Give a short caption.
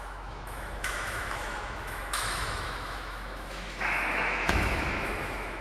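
Table tennis ball clicking off the bats and the table during rallies, in irregular sharp ticks.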